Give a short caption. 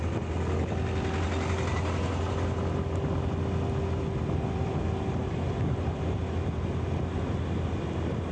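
TVS scooter's small engine running steadily at cruising speed, mixed with wind and road noise.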